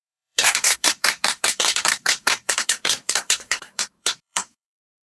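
Hands clapping, about five or six sharp claps a second, starting about half a second in, then slowing to a few last spaced claps and stopping near the end.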